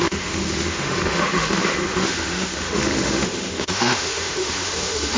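Small salvaged printer DC motor of a homemade mini lathe running steadily, spinning a sponge-rubber fishing-float blank while sandpaper is held against it, giving a steady motor whir with the scratchy hiss of sanding.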